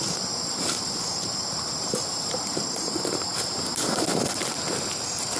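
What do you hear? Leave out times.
Steady high-pitched drone of insects in the grass. Scattered rustles and a few soft knocks come from a person in a ghillie suit moving through the grass and settling prone behind a rifle.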